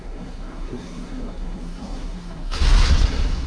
schritte und gespräche zur vernissage von studentenarbeiten auf der altitude 08 der Kunsthochschule für Medien (KHM)
soundmap nrw: social ambiences/ listen to the people - in & outdoor nearfield recordings
17 July 2008, 14:00